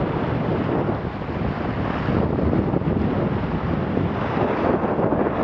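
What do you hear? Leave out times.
Wind buffeting the microphone over the steady rush and splash of water along the hull of a Laser sailing dinghy planing at 8 to 9 knots.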